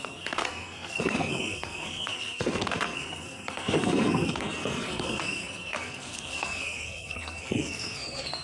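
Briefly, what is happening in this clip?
Fireworks going off.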